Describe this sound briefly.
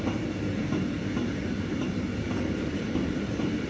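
Empty double-deck car-transporter freight wagons rolling past, their wheels clattering and rumbling steadily over the rails.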